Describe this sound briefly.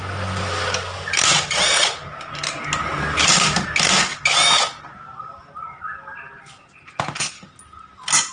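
Cordless power driver with a socket spinning out the bolts of a Honda Vario scooter's CVT cover, in many short bursts with brief pauses between them.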